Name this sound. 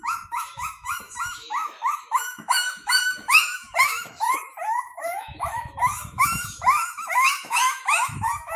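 puppy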